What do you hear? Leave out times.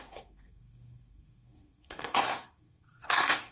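Clear plastic food containers with clip-lock lids being handled, pulled apart and stacked: irregular clicks, knocks and plastic clatter.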